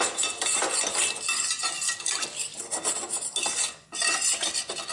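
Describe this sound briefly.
A steel spoon scraping and stirring round a stainless steel frying pan on a gas burner, working butter and spice residue loose into a little water.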